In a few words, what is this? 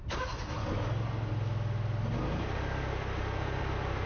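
pressure washer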